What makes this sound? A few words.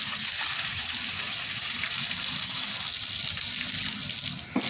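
background noise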